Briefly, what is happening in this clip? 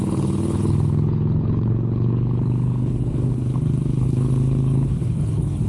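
Harley-Davidson Sportster 883's air-cooled V-twin engine running while riding, its pitch stepping up and down a few times with throttle and gear changes.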